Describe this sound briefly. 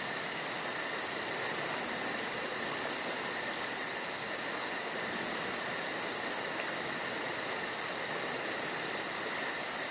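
Cicada singing: a continuous shrill buzz with a fast, even pulsing.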